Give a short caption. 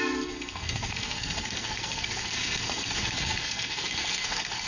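Live-steam miniature locomotive's chime whistle sounding two long blasts.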